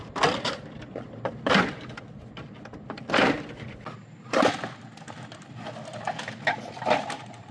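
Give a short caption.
Long split-bamboo strips and poles being handled and knocked against a bamboo frame, irregular clattering knocks.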